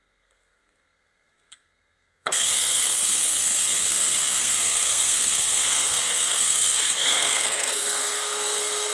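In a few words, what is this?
wood router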